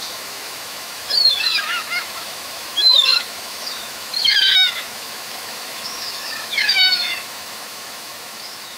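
Birds calling in four short, harsh bursts about every one and a half seconds over a quiet background with a faint steady high tone.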